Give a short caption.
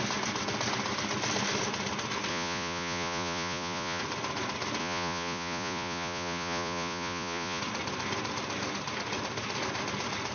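Paras chaff cutter, a flywheel machine driven by a 3 HP single-phase electric motor, running and chopping hand-fed dry fodder stalks: a steady hum under a continuous crunching clatter of the blades cutting.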